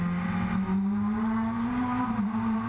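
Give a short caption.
Proton Super 2000 rally car's naturally aspirated two-litre four-cylinder engine heard from on board.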